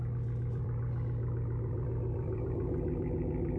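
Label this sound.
truck engine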